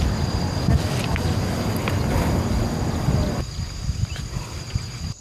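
Low outdoor background noise with a few faint clicks and a steady faint high-pitched whine, dropping away to near silence near the end.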